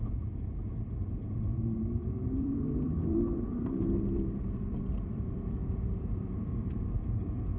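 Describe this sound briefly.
BMW Z4 coupe's straight-six engine driving along a country road, with heavy tyre and road rumble.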